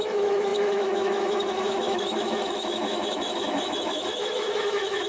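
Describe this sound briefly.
Warco WM180 lathe drilling with an 18 mm twist drill fed from the tailstock.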